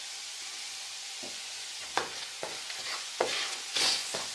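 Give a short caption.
Chopped onions and curry spices sizzling in hot oil in a steel wok.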